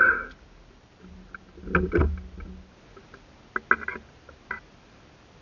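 Milling machine spindle running with a steady whine that cuts off under half a second in. Then scattered metallic clinks and knocks of tooling being handled at the mill, with one heavier knock about one and a half seconds in.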